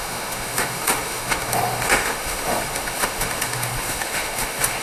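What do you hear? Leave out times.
Scattered small clicks and ticks of a screwdriver and plastic parts as the stock screws are driven back into a motorcycle helmet's visor holder plate.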